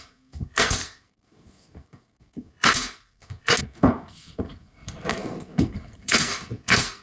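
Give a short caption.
Pneumatic nail gun shooting nails into wood cabinet trim: about a dozen sharp single shots at uneven spacing.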